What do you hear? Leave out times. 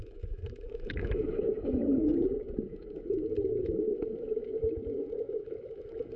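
Muffled underwater sound of a camera held below the surface: water sloshing and gurgling with irregular knocks and bubble noises.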